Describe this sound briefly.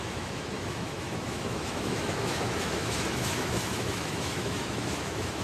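Freight cars of a long mixed freight train rolling past on steel wheels.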